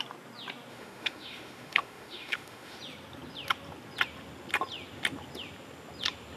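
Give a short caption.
Jungle ambience.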